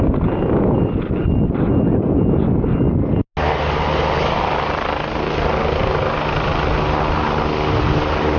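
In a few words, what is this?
helicopter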